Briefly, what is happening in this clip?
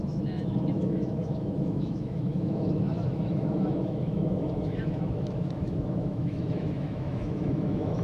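A steady, low droning hum made of several even pitched tones, like an engine running.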